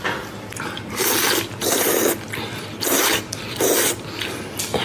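A person slurping wide starch noodles (fentiao) up from a bowl of stew: four loud sucking slurps about a second apart, starting about a second in.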